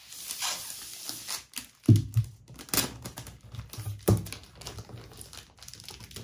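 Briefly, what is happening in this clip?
Clear plastic sleeve crinkling and rustling in irregular crackles as a photobook is handled and slid into it, with a few soft knocks against the desk.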